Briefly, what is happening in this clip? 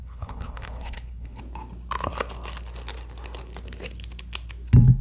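Close-up eating sounds: crunchy bites and wet chewing of tteokbokki rice cakes in sauce and fried snacks.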